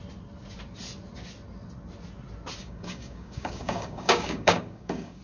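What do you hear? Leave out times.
Scattered knocks and clicks of a person moving about and handling things.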